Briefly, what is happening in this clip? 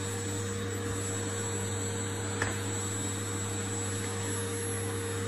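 Vacuum cleaner running steadily.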